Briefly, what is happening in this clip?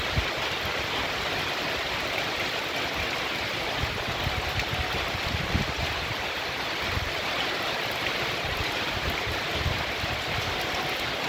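Heavy rain pouring steadily onto a paved street, with runoff water running along the surface.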